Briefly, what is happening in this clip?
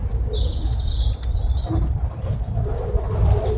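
Small birds chirping now and then, with a few faint sharp clicks and knocks.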